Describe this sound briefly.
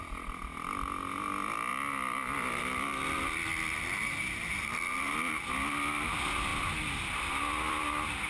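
Dirt bike engine revving up and down through the gears while riding a motocross track, with steady wind rushing over the microphone. In the later part, a few sharp knocks as the bike hits bumps or lands.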